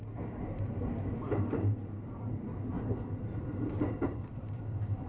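Interior running noise of a 223 series 2000-number electric train moving off from a station: a steady low hum over wheel-on-rail rumble, with scattered clicks.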